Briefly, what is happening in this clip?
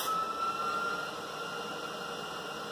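Welder laying short tack and stitch welds on a car's sheet-metal quarter panel.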